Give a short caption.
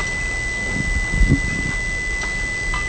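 A steady high-pitched pure tone over quiet auditorium room tone, with a few faint knocks.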